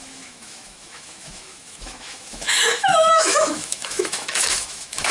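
A girl's high-pitched squealing laugh, starting suddenly about two and a half seconds in after a quiet start, followed by a few short breathy bursts.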